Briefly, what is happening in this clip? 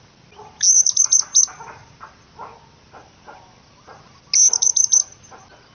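Blue-crowned hanging parrot calling.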